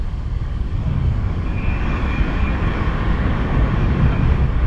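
Wind buffeting an action camera's microphone as the riders hang and swing in the canyon swing harness: a steady low rumble, growing a little stronger in the second half, with a faint high whine in the middle.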